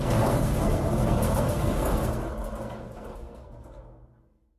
Sound effects > Objects / House appliances
Elevator arrive
Vintage elevator arriving with mechanical groan and door shudder, recorded in an old residential building. This is a demo from the full "Apartment Foley Sound Pack Vol. 1", which contains 60 core sounds and over 300 variations. Perfect for any project genre.
arrival, building, door, elevator, industrial, mechanical